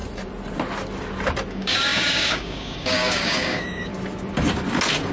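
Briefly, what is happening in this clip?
Cordless drill driving screws in several short runs, its motor whine rising and falling, while kitchen cabinet drawer slides are being remounted. Between the runs come sharp clicks and knocks of the wooden drawer boxes and metal slides being handled.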